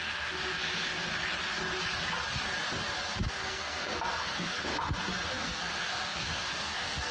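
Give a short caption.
Tap water running steadily into a stainless steel sink while hands are washed under it, with a few small knocks.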